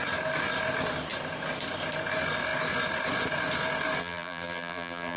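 Small electric machine motor running with a steady whine, under irregular light metallic clicks and ticks; it stops shortly before the end.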